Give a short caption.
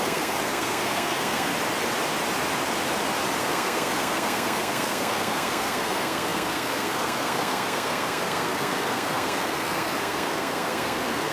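Whitewater rapids and a seven-foot river drop rushing loudly and steadily, with churning water and no letup.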